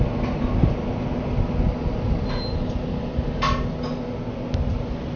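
Bajaj electric fan heater running with both heat settings on: a steady whir of its blower fan with a faint hum, and a single light click about three and a half seconds in.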